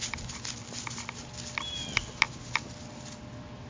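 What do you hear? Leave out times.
A small dog's paws and nose rustling and crackling through dry pine straw while it sniffs. Three short high chirps come through along with it.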